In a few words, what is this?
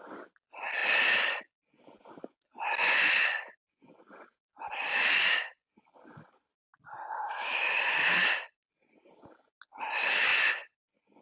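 breathing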